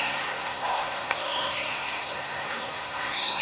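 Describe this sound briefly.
Red-whiskered bulbuls singing in a duel.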